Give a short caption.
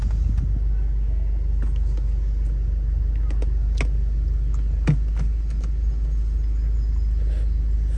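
Car engine idling, a steady low rumble heard from inside the cabin, with a few sharp clicks.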